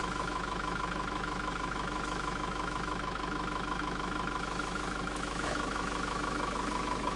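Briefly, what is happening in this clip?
Car engine running steadily at an unchanging pitch, with no revving.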